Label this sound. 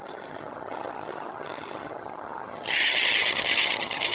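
seed packet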